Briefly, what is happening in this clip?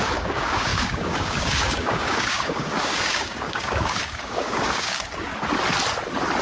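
A river's water rushing steadily.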